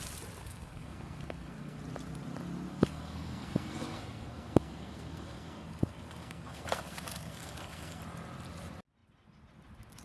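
A steady low motor hum runs on, with four sharp clicks near the middle, and cuts off abruptly about a second before the end.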